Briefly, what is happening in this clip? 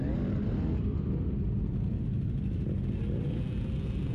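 Quad bike (ATV) engine running under way off-road, its pitch rising and falling with the throttle over a heavy, steady rumble.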